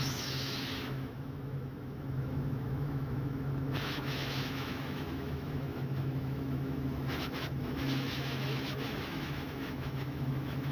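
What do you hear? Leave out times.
Rows of multi-spindle thread winding machines running together: a loud, steady mechanical drone with a constant low hum.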